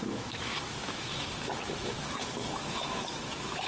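A person eating watermelon: wet chewing and biting, with scattered small clicks and scrapes as a utensil digs into the flesh of a half melon.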